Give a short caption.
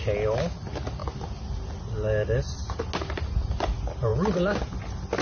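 Scattered light clicks and handling noise from a clear plastic seed-storage case and paper seed packets being handled, over a low steady rumble.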